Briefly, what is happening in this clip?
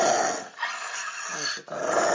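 Rottweiler growling and barking.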